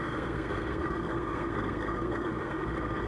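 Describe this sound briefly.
Homemade bucket melting furnace running steadily for an aluminum melt, a loud, even, unbroken rushing hum of its burner and air blast.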